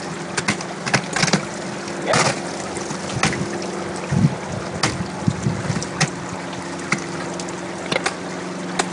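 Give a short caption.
Ice axes and crampon points striking into a glacier ice wall as a climber works up the face.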